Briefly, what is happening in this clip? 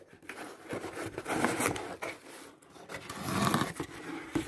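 Cardboard mailing box being torn open by hand.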